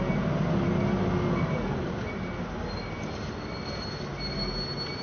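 Isuzu Erga city bus with its four-cylinder diesel and torque-converter automatic running low and slow as it pulls in to stop, with a thin, steady high-pitched brake squeal starting about halfway through.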